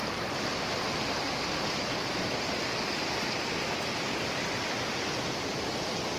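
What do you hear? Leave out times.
Steady rushing of a swollen, muddy river in flood, its fast water churning over rocks and rapids.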